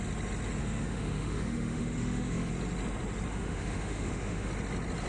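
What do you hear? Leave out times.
Wind and road noise from filming on the move among large BMW GS adventure motorcycles.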